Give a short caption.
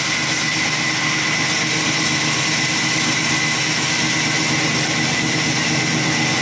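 Sawmill saw machinery running steadily, a constant mechanical hum with a high whine.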